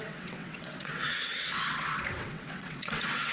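A man's breath at the microphone: two breathy puffs of air, about a second each, the first starting a little over half a second in and the second near the end, with a small click at the start.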